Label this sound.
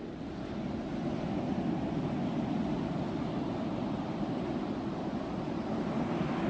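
ocean waves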